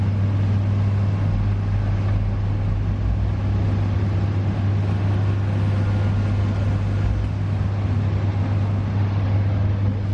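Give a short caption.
Atlas 1504 wheeled excavator's diesel engine running steadily with a constant low hum while the arm and bucket work.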